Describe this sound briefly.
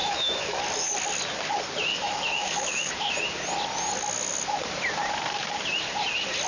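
Several wild birds calling in the bush.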